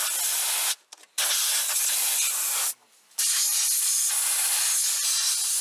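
Compressed-air blow gun hissing in long blasts, cut off twice briefly: about half a second in and about two and a half seconds in. The air is blowing dirt out from around the coil packs and spark plug wells before the plugs are removed.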